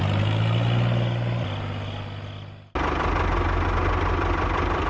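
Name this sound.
tractor engine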